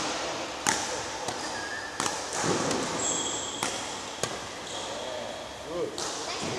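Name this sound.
badminton racket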